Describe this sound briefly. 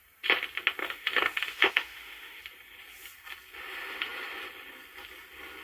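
Stylus of a 1970s AM/FM record player coming down on a vinyl LP.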